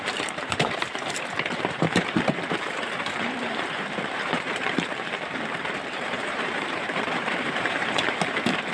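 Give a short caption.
A large plastic water-bottle terrarium handled by hand, giving scattered taps and clicks.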